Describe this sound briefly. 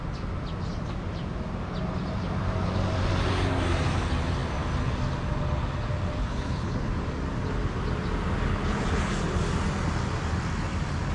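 Road traffic going by on a city street: a steady rumble of cars and scooters.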